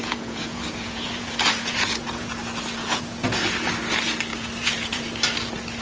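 Banana leaf rustling and crinkling in short, scattered crackles as hands fold and press it into a wrapped parcel, with a faint steady hum underneath.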